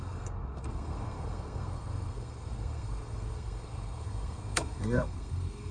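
Electric sunroof of a 2011 Mercedes C300 running, its motor driving the glass panel closed over the steady low hum of the idling car. There is a sharp click just before five seconds in.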